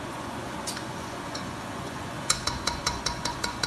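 A utensil clinking against a dish: a few single clicks, then a quick run of about a dozen ringing clicks over the last second and a half, over a steady background hiss.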